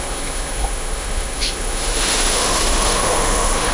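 Water sloshing and plants rustling as an anaconda moves through water hyacinth at the river's edge, growing louder about halfway through, with a brief high bird chirp.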